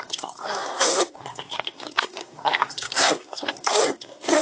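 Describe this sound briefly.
Close-miked wet mouth sounds of eating thick noodles in black bean sauce: steady sticky chewing with a run of small wet clicks, broken by several louder slurps as strands are drawn into the mouth.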